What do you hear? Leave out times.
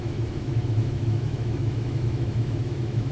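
Steady low hum of background machinery, with no handling noise or other events.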